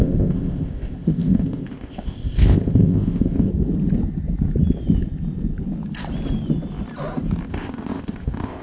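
Wind buffeting the microphone and water lapping against a kayak, a steady low rumble, with two sharp clicks about three and a half seconds apart and a few faint short chirps.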